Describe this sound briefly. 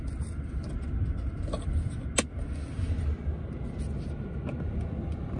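Scattered sharp plastic clicks and taps from hands working a Kia Stinger's cabin fittings (dome light, 12V socket cover, seat-back button), over a low rumble of handling.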